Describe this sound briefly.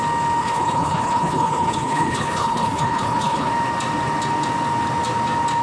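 miniPelleter 18 pellet mill running under load, pressing fish-feed mash through an 8 mm die: a steady high mechanical whine with a rapid, dense ticking over it as fresh pellets pour into a plastic bucket.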